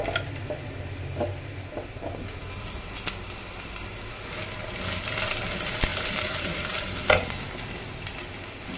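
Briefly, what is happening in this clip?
Sliced onions and ginger–green chilli paste sizzling in oil in a terracotta pot, stirred with a wooden spatula that scrapes and taps against the clay.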